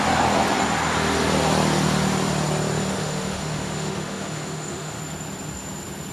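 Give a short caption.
A passing engine.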